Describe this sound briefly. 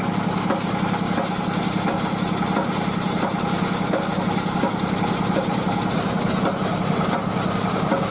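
A small engine idling steadily: a constant hum with a fast, even pulse that does not change.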